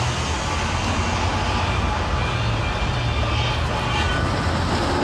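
Steady low rumble of road traffic, vehicles running on a nearby road, growing slightly louder near the end.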